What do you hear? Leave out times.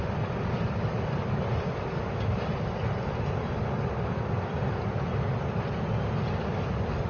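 Budd-built R32 New York City subway cars running past on the track: a steady rumble of the train in motion, with no horn, braking or distinct clanks.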